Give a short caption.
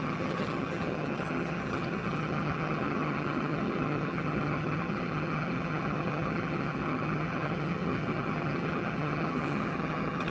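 Backpacking gas-canister stove burning steadily under a small metal pot, giving an even hissing roar. A few light clicks of a spoon against the pot as the soup is stirred.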